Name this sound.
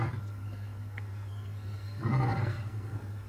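lion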